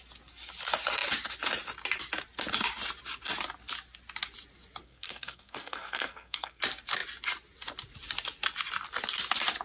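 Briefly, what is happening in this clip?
Wax-paper wrapper of a 1972 O-Pee-Chee baseball card pack being peeled and torn open by hand.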